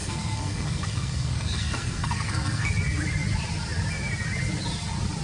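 Outdoor background noise with a steady low rumble, and a few faint high chirping calls about two to five seconds in.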